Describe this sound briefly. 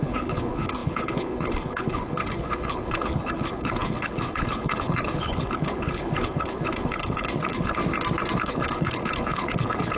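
Antique Willcox & Gibbs chain-stitch sewing machine stitching through denim.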